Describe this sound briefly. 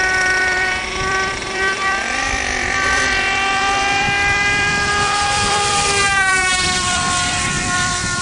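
Electric motor and propeller of a homemade RC plane with a 540-watt motor, whining in flight.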